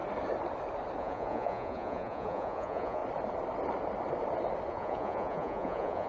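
Shallow mountain creek rushing steadily over riffles and stones, with one faint tick about one and a half seconds in.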